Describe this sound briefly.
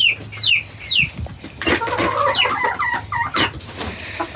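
Chicks peeping almost without pause.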